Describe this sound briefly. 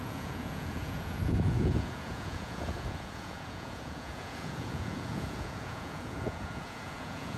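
Airbus EC135 rescue helicopter's turbines and rotor running steadily, slowly growing louder.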